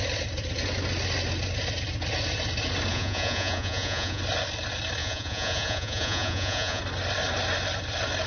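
An engine running steadily at idle, a constant low, evenly pulsing drone.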